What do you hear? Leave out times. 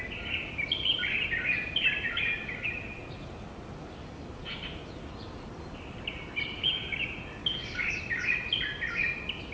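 Japanese white-eyes twittering.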